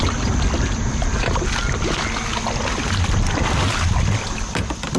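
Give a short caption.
Kayak on the water with a low rumble of wind on the microphone and a few sharp knocks.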